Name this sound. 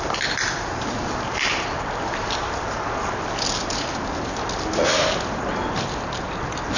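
spray paint can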